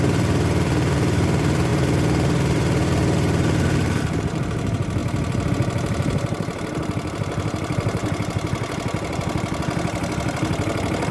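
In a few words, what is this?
boat engine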